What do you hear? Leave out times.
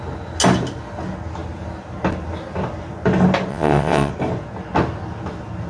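Knocks and clunks of a metal stovetop waffle iron being handled on the burner.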